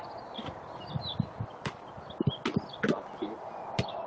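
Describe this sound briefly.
Football being kicked and bouncing: several sharp thuds at irregular intervals.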